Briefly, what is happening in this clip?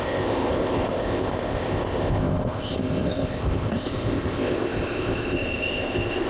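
Electric skateboard ridden fast over asphalt at about 35 km/h: a dense, steady rumble of wind on the microphone and wheels on the road, with a thin high whine from the motor drifting slightly in pitch.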